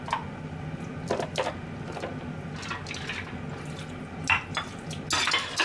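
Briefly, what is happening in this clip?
Washing up at a stainless-steel kitchen sink: ceramic bowls, plates and a metal pot clink and clatter against each other and the sink, with repeated sharp knocks.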